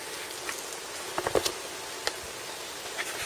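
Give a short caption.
Handling noise: rustling and scraping, with a few light clicks and knocks.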